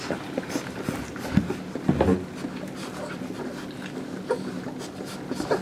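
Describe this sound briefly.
A litter of young puppies nursing from their mother, giving many short squeaks and grunts as they suckle.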